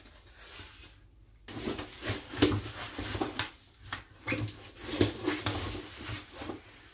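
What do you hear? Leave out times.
A few sharp clicks and taps.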